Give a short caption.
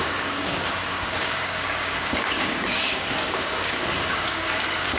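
Automatic filling, plugging and capping line for glass vials running: a steady mechanical clatter from the conveyor and feeders.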